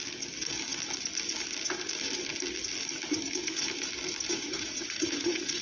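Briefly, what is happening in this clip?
Surface noise of a 78 rpm shellac record under the stylus in the lead-in groove.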